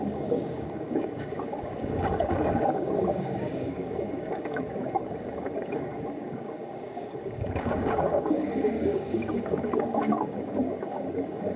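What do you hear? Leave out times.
Scuba diver breathing underwater through a regulator, heard on an underwater microphone: a steady watery hiss with louder rushes of exhaled bubbles several times.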